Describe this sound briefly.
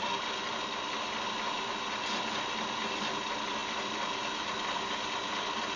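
VFD-driven metal lathe switched on.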